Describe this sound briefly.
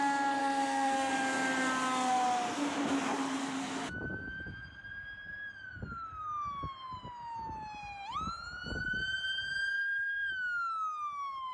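Fire truck sirens in three separate passes: first a noisy, slowly falling multi-tone siren.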